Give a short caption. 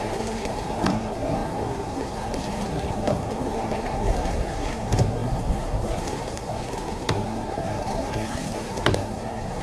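Liquid ladled over a hanging whole suckling pig, splashing and running off its skin back into a steel wok, over a steady rushing noise. Scattered sharp clicks of the metal ladle against the wok.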